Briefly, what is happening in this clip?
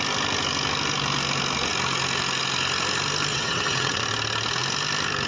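Farmall M tractor engine running hard under load as it pulls a weight-transfer sled, with a steady, loud drone.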